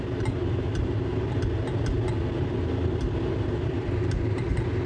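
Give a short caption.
A pot of instant noodle soup with fish balls boiling on a gas hob: a steady rumble with many small scattered pops and clicks.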